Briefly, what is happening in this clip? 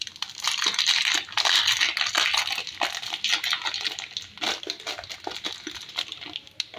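A plastic-foil candy-bar wrapper crinkling and tearing as it is opened by hand. It comes in crackly bursts.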